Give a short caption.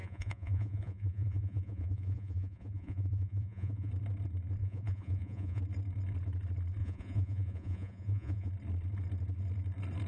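Steady, loud low rumble of wind and road vibration on a seat-post-mounted GoPro Hero 2 as the bicycle rides through city traffic.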